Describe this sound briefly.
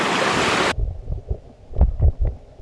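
Mallard quacks over wind and lapping waves: a few single quacks.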